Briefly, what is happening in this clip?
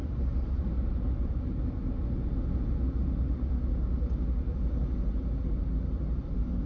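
A car driving along the road: a steady low rumble of road and engine noise, its drone shifting in pitch a couple of times.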